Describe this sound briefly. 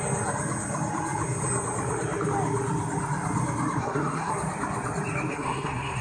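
Light helicopter running on the ground, its engine idling steadily with the rotor turning, and a faint high whine over the engine noise.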